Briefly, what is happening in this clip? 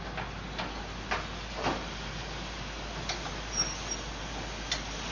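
A freight wagon rolling slowly along yard track, with irregular clicks and knocks from its wheels and running gear.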